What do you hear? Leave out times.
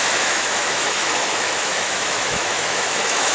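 Steady hiss of a heavy rainstorm driven by wind.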